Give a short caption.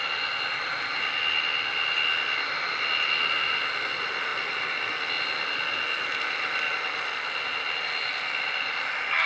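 HO-scale model train running along its track with a steady whir.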